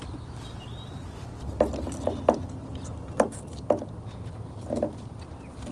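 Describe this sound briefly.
A puppy's paws tapping on wooden deck boards and its teeth working on a pinecone.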